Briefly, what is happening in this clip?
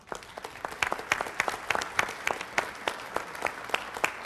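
Congregation applauding.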